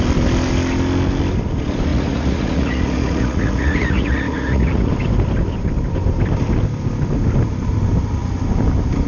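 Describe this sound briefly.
Suzuki DR-Z400's single-cylinder four-stroke engine running steadily under way on the road.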